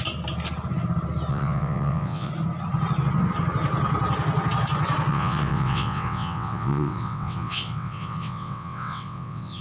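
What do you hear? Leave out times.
Scattered metallic clicks and clinks of a screwdriver and pliers working screws on an amplifier's aluminium heatsink bracket.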